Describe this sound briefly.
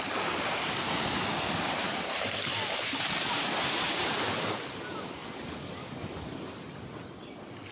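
Small waves breaking and washing up a sandy beach.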